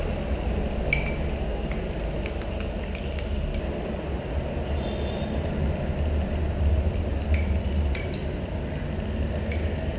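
A glass bowl clinking faintly a few times as it is handled and tipped up to the mouth to finish the ramen, over a steady low hum.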